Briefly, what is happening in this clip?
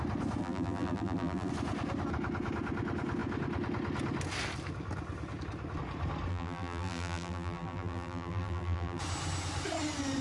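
Engine of a concrete mixer running with an even pulsing.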